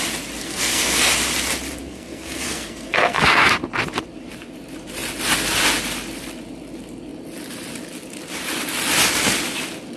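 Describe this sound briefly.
Thin plastic bag crinkling and rustling as it is handled.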